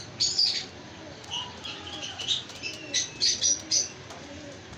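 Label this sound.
birds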